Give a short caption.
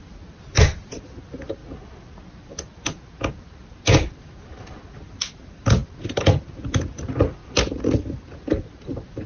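Small, sharp metallic clicks and ticks of a lock pick working the pin stacks of a CISA five-pin euro cylinder during single pin picking. The clicks come irregularly, some singly and some in quick clusters, a few of them much sharper than the rest.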